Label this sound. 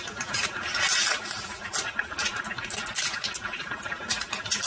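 plastic packaging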